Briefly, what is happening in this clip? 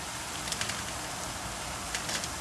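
Eggplant pieces and minced chicken frying in a pan: a steady sizzle with scattered crackles and pops.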